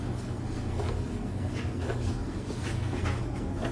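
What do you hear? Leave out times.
Head of a Philips GC557/30 stand garment steamer brushing down a hanging dress shirt: a run of soft, irregular scratchy rustles of the plate on the fabric over a steady low hum.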